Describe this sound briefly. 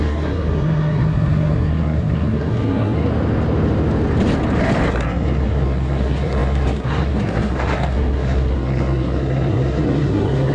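Diesel engine of a Peterbilt 362 cabover semi truck running steadily while driving, its pitch changing a few times.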